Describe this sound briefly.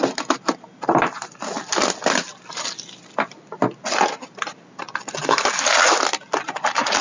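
Plastic shrink-wrap torn off a cardboard trading-card hobby box and the box torn open: irregular crackling and crinkling.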